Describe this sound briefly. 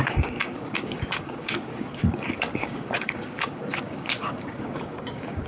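Close-miked chewing of soft tacos: many short, irregular wet clicks and smacks from two people eating.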